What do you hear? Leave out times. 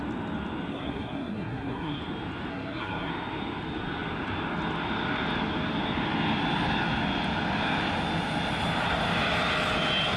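Jet engines of a four-engined Boeing 747-400 on final approach, gear down, passing overhead.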